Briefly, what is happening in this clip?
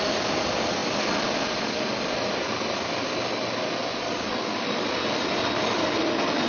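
Jet airliner engines running at low power as the aircraft taxis.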